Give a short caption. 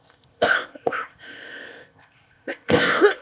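A person coughing.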